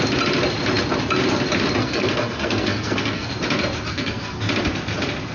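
Hand-cranked mobile archive shelving being opened: the handwheel is turned and the drive gears and rolling stacks give a dense, continuous clicking rattle that starts suddenly.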